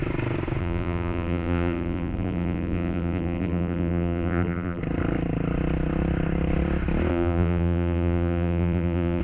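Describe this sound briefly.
Dirt bike engine running as the bike is ridden over a rocky riverbed, heard from the rider's helmet.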